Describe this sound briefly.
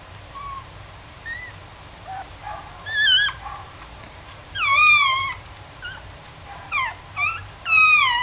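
Newborn schnauzer puppies crying with thin, wavering, mewing squeals. A few faint short squeaks come first.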